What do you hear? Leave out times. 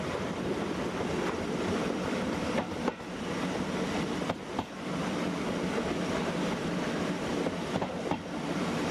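Heritage train running steadily along the track.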